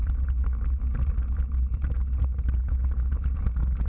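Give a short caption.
Wind buffeting the microphone of a camera on a mountain bike riding fast down a dirt trail: a steady low rumble over tyre noise, with many scattered rattles and clicks from the bike.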